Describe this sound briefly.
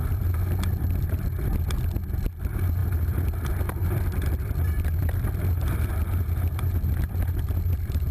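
Cyclocross bike riding over a dirt course, heard from a handlebar-mounted camera: a steady low rumble of wind buffeting the microphone and knobby tyres rolling on dirt, with a few faint clicks from the bike.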